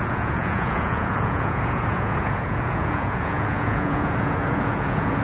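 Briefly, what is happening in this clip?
Steady, unbroken vehicle noise at an even level.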